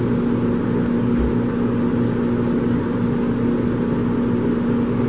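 Steady room background hum: a constant low tone over a faint even hiss, with no other events.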